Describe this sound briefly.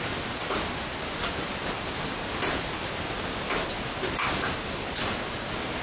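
Carving knife slicing a wooden spoon blank.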